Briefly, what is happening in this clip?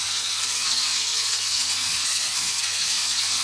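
A bottle-processing production line running with a steady hiss.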